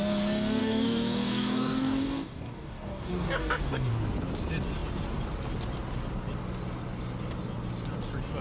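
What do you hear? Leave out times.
A Mazda KL-ZE 2.5-litre V6 in a 1994 Ford Probe GT, heard from inside the cabin, pulling hard from low revs.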